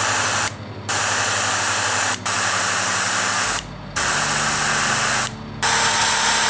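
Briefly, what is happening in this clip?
Airbrush spraying paint: a steady air-and-paint hiss that stops and restarts abruptly many times, over a low steady hum.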